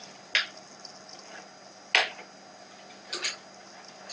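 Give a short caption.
Coloured pencils clicking and knocking on a table as one pencil is put down and another is picked up: a few separate sharp clicks.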